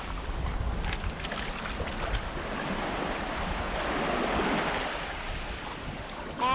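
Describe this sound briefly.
Small sea waves breaking and washing up over sand, with wind buffeting the microphone.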